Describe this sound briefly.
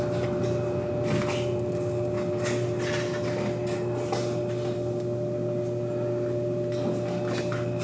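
A thick 20 mil temporary protective film being peeled off a car's side skirt and wheel-arch edge, giving irregular crackles and ticks.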